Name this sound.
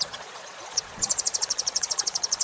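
nuthatch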